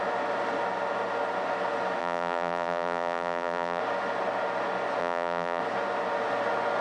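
Metal lathe running steadily, turning a rifle barrel while its muzzle is cut to an 11-degree target crown; a constant hum of several steady tones over machine noise.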